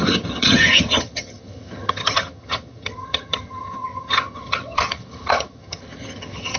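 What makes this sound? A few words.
computer mouse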